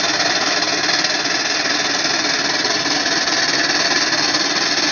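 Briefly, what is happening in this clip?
1907 Avery 18 hp undermounted steam traction engine working under load pulling a plow, its exhaust chuffing in a fast, even beat that grows louder as it comes closer.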